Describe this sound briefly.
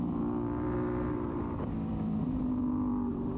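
Benelli 752S's 754 cc parallel-twin engine, running with the exhaust silencer removed, heard on board while riding. The engine note climbs and falls with the throttle, with several quick drops in pitch between pulls.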